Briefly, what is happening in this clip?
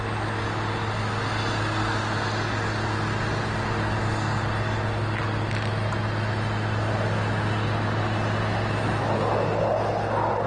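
KC-135 Stratotanker jet engines running on the ground.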